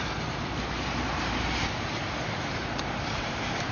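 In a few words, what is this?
wind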